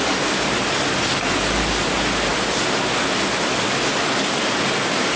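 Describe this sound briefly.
Steady rain: an even hiss of falling rain flecked with faint droplet ticks.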